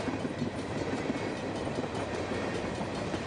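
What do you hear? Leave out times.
Freight train tank cars rolling past steadily, their steel wheels running on the rails with a continuous, even noise.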